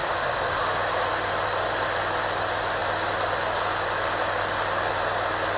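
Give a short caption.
Steady background hiss with a low hum underneath, unchanging room tone.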